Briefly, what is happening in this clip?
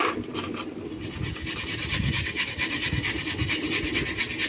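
Kitchen utensils at work as garlic is prepared.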